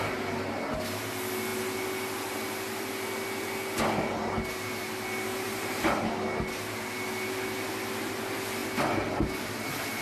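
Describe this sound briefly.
Carpet extraction machine's vacuum running steadily with a constant whine as the cleaning wand is drawn over wet carpet.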